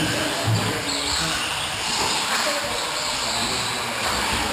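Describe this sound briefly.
Indistinct chatter of several people in a large, echoing hall, with a few sharp knocks.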